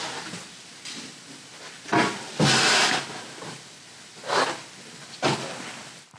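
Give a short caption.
Matted photo prints being handled and swapped on a display easel: scattered soft knocks, scrapes and rustles of card board.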